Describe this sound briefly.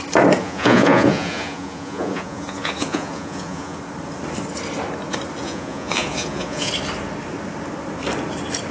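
Hard plastic brackets and rods of a model yacht display stand clicking and clattering as they are slotted together and set down on a table.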